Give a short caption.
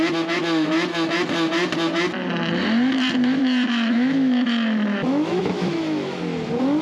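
Turbocharged performance car engine revved hard again and again.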